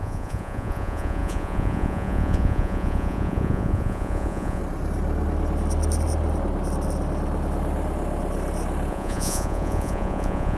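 A 2018 Mahindra ROXOR's 2.5-litre four-cylinder turbo diesel running steadily at low revs as the machine creeps forward under light load. A few light clicks come near the end.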